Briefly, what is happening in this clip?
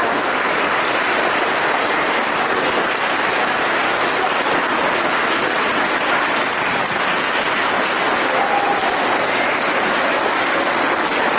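Audience applauding steadily, a long unbroken round of clapping after the performers take their bow.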